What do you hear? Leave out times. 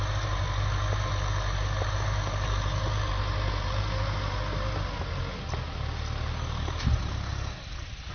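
Kubota tractor's diesel engine running steadily at a constant speed while pulling a disc plough through dry soil, with a deep even hum.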